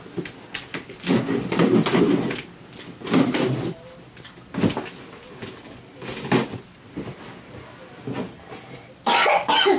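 Long cardboard box being handled and shifted about: irregular taps, scrapes and rustles, with a louder burst of noise near the end.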